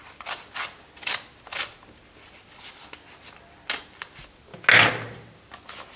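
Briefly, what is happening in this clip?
Paper being handled at a desk: an envelope opened and a folded letter taken out and unfolded. A string of short, crisp paper crackles and rips.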